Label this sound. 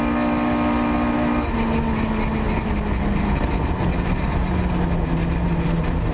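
car engine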